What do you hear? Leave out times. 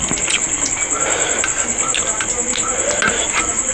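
Eating sounds from bare fingers mixing rice and fish curry on a metal plate, with mouth smacks: a string of short sharp clicks.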